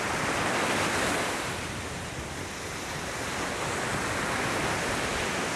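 Small sea waves breaking and washing up a sandy beach, with a louder surge about a second in and another around four to five seconds in.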